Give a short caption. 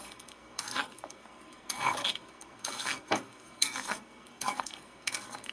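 Chopsticks scraping and clicking against a ceramic suribachi (grooved mortar) as sea bream slices are tossed in a thick paste.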